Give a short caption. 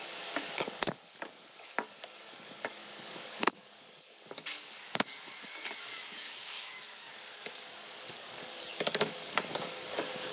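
Pneumatic brad nailer firing nails into pine slats: many sharp shots at irregular intervals, over a low steady hum.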